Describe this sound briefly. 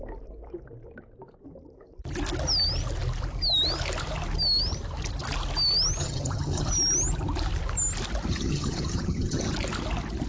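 Underwater water noise.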